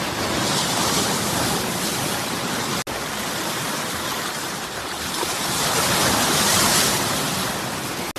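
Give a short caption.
Ocean surf: waves breaking and washing in.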